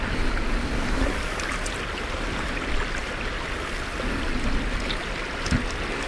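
A river in high flood flow rushing steadily, with a short louder noise near the end.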